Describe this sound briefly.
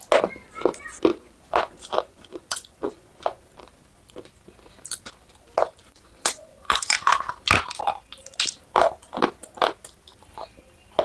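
Crunching and chewing of dry white edible clay (khadi chalk), an irregular run of sharp crisp crunches with short pauses between bites.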